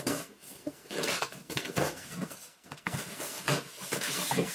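A product box being opened and its packaging handled: a quick run of rustles, scrapes and small taps.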